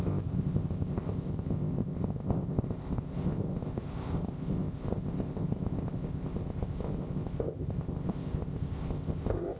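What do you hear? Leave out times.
Heavy wind noise buffeting the microphone over water rushing past a racing sailboat's hull.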